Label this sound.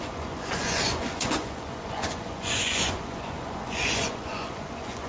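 breathing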